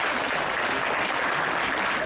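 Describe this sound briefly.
Audience applauding: a few scattered claps.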